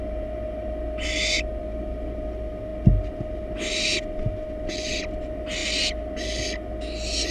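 Barn owl nestlings giving short rasping hisses, the snoring begging call of barn owl young, repeated about once a second and coming faster near the end. A single low thump about two and a half seconds in.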